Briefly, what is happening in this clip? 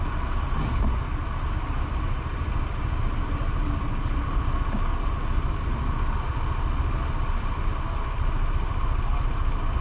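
Steady low rumble of vehicle engines waiting at a red light.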